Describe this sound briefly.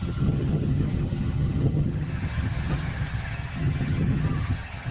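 Wind buffeting the camera microphone: an irregular low rumble in gusts, with short lulls.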